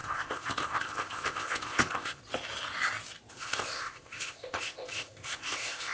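A spoon stirring thick homemade primer paste of glue and cassava starch in a small plastic cup, with faint, irregular scraping and small clicks of the spoon against the cup.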